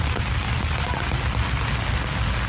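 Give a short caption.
Steady rain hiss with scattered sharp ticks of individual drops landing close by.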